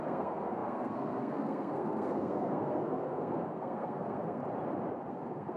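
Steady jet-engine noise from an Airbus A321's CFM56 turbofans as the airliner slows on the runway after touchdown, easing off a little near the end.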